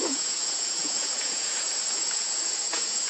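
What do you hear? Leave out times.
Steady high-pitched insect chorus of the forest.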